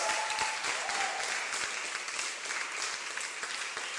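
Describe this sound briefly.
A room of dancers applauding with dense hand claps.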